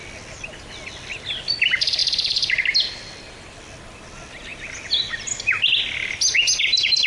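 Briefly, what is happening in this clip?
Songbird singing.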